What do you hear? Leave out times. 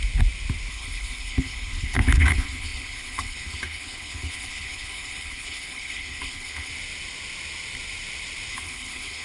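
Waterfall rushing steadily over rock, an even hiss of falling water.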